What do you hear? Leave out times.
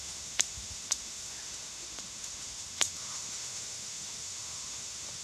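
Open fire of sticks and dry leaves burning with a steady hiss and crackle, broken by a few sharp pops.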